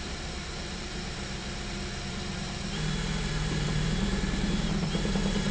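DeWalt XR cordless drill, set to plain drill mode rather than hammer, running steadily as it bores a hole through the van's steel body panel. About halfway through it gets a little louder and a thin high whine comes in, broken off briefly once.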